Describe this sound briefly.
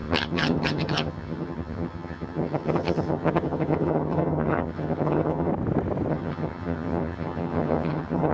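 Wind buffeting the action camera's microphone while it moves along a street: a steady, gusting rumble.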